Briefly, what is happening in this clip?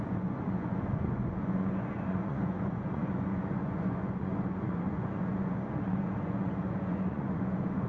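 Fire engines' diesel engines running steadily, a constant drone with a steady low hum and no change in pitch.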